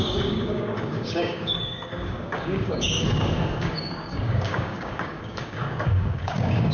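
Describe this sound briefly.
Table tennis balls being struck by rackets and bouncing on tables in irregular rallies: a steady patter of sharp clicks and high pings, with a few heavier thumps.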